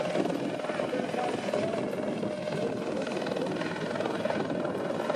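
Eurocopter EC120 Colibri helicopter in low flight, its single turboshaft engine and main rotor running steadily with a steady tone over the rotor noise.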